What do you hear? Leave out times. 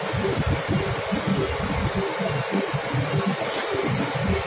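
Wind buffeting the phone's microphone in an irregular low flutter, over a steady rushing hum.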